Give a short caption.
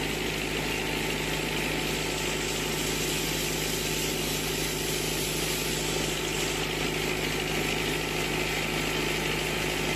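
Tractor-driven portable band sawmill cutting a log: the tractor engine runs steadily while the freshly fitted band blade saws through the wood.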